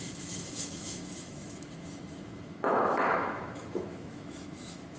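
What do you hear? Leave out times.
Dry spice seeds shaken from a wooden scoop into a stainless steel pot of rye batter, a light crackly pattering that comes and goes.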